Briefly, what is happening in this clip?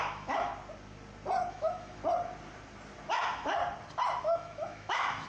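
Shih Tzu barking: over twenty short, high yaps in quick succession, in three runs separated by two brief pauses.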